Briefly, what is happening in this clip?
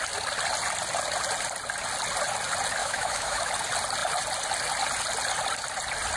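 Small shallow stream trickling and babbling over dirt and stones, a steady even rush of water.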